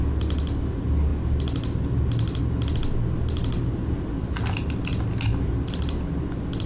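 Computer mouse clicking, one sharp click about every second at an uneven pace, as edges are selected one at a time. A faint low hum runs underneath.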